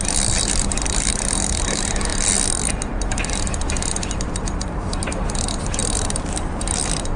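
Spinning reel being cranked against a hooked fish, its gears giving a dense run of mechanical ticking and clicking.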